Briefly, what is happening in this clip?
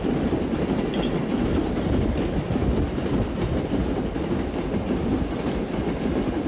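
New York City subway 1 train with R62A cars passing close by, wheels clattering on the rails.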